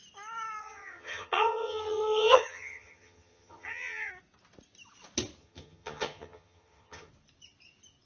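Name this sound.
cat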